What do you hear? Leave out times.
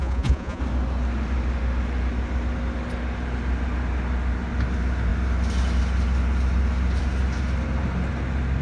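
Diesel engine of a Volvo EC330BLC excavator running steadily as it loads a dump truck.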